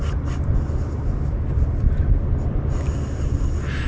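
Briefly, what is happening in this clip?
A steady low rumble with no clear pitch.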